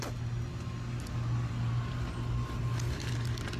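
Handling noise from a phone carried while walking, with a couple of light knocks over a steady low hum.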